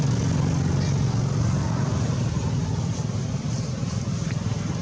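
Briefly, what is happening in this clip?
A motor running steadily, heard as a loud low rumble with a constant hum.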